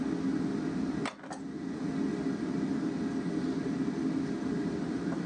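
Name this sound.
hammer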